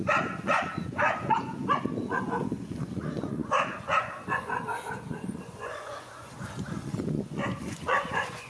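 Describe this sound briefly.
A dog barking over and over in quick runs of short barks.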